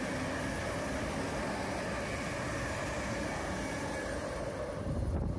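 Passenger train passing through the station at speed close by: a steady rushing of wheels and air that fades about four and a half seconds in, leaving a low rumble.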